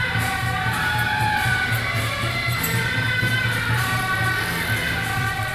Yancheng, Kaohsiung - Traditional temple festivals
Traditional temple festivals, Firework, Local traditional performing groups, Sony PCM D50 + Soundman OKM II
高雄市 (Kaohsiung City), 中華民國, April 2013